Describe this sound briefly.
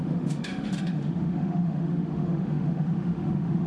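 Glass-bead furnace fire running with a steady low rushing noise.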